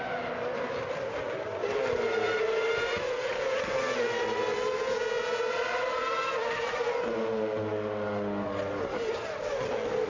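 Several Formula One cars' 2.4-litre V8 engines running at high revs as they race, the whine rising and falling with throttle and gear changes.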